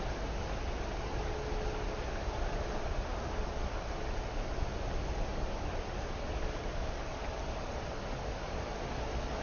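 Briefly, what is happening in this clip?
Steady, loud rushing noise with a heavy low rumble: wind buffeting an outdoor nest camera's microphone.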